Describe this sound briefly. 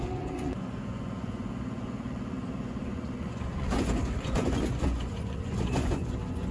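Komatsu WA100 wheel loader's 4.9-litre diesel engine working under load, heard from the operator's seat.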